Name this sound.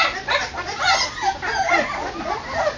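puppy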